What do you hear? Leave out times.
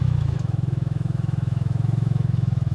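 Small motorcycle engine running steadily while riding, with a fast even pulsing drone.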